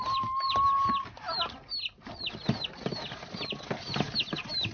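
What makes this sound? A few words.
chicks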